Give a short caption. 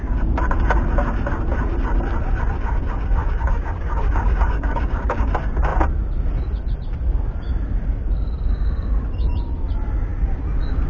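Crow-family birds croaking away outside, over a steady low rumble.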